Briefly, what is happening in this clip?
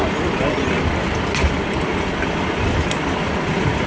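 Firefighters coupling hard suction hoses: scattered sharp metallic clanks of the hose couplings over a steady low rumble.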